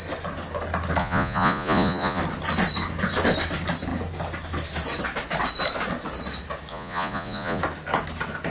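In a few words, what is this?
pigeon squab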